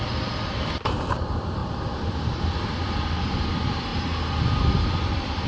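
Airbus A320neo's twin turbofan engines running steadily at taxi power, a low hum with a faint steady whine, broken by a brief dropout about a second in.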